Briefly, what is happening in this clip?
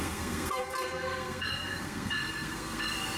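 A Metrolink diesel train is moving.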